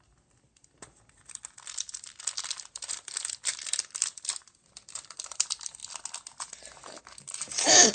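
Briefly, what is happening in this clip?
Clear plastic shrink-wrap being picked at, crinkled and torn off a 2x2 puzzle cube, packaging that is super hard to open.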